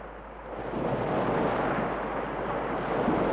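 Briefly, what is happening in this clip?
Heavy surf: breaking ocean waves rushing and crashing in two long swells.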